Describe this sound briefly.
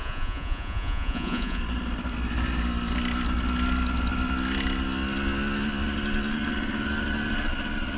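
Dirt bike engine riding and revving, rising and falling in pitch.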